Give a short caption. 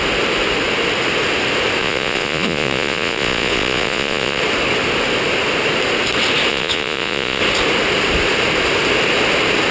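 Steady rushing noise of rain and wind, growing a little louder.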